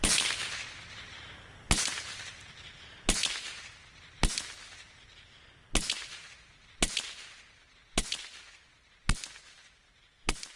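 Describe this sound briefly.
Ruger 10/22 semi-automatic .22 LR rifle firing Winchester M-22 rounds.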